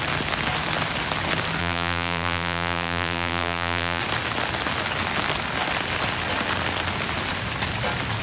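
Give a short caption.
Steady rain falling on pavement and other hard surfaces, an even hiss of many drops.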